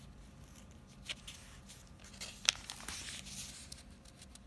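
Thin Bible pages being turned by hand: faint paper rustling and crackling with small clicks, a sharper click about two and a half seconds in and a brief swish of a page just after. The pages are brand new and stick together as they are separated.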